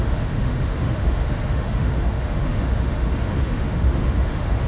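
Minnehaha Falls, a tall waterfall, rushing steadily as it plunges into the churning pool below, with a deep low rumble under the hiss of the water.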